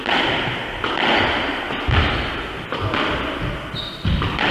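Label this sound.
squash ball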